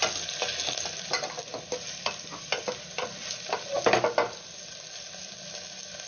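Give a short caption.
Sliced onions and green chillies sizzling in hot oil and ghee in a pressure cooker, stirred with a spatula that scrapes and knocks against the pot's base and sides at irregular intervals.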